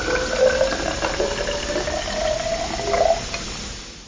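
Water pouring into a glass graduated cylinder, faint, with a pitch that rises steadily as the cylinder fills. The pour stops about half a second before the end.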